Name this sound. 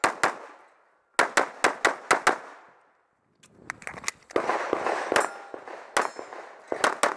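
pistol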